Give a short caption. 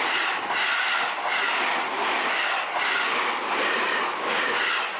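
A train passing.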